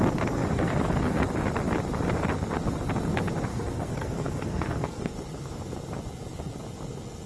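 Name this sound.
wind noise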